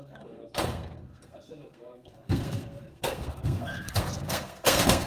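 Someone banging on a door with hands or fists: a few sudden, separate bangs, the loudest near the end.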